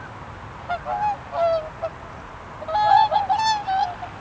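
Waterfowl honking: a few short honks, then a louder run of overlapping honks about two and a half seconds in.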